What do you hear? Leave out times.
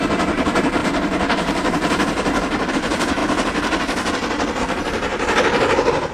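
Lancashire & Yorkshire Railway Class 21 'Pug' 0-4-0 saddle tank steam locomotive passing under steam with a short goods train: a rapid, even exhaust beat that grows louder as it nears.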